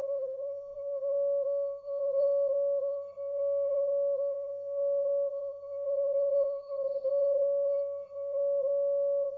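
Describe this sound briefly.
Singing bowl sung by circling its rim with a wooden striker.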